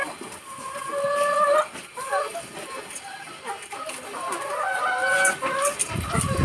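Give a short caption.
A flock of chickens clucking.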